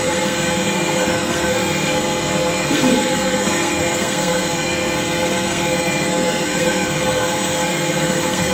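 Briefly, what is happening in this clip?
CK6160Q CNC wheel-repair lathe running, its spindle turning an alloy wheel while the turret tool machines it: a steady mechanical hum and hiss with a steady tone.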